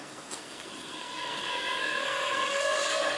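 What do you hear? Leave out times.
Keihan 7200-series electric train pulling out of the station, its VVVF inverter traction motors whining in several tones that rise slowly in pitch as it gathers speed. The sound grows louder as the cars pass.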